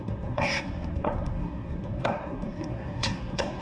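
Cleaver chopping through crab shell onto a wooden cutting board as a whole crab is quartered: about six sharp chops, spaced out at first, the last three coming quickly near the end.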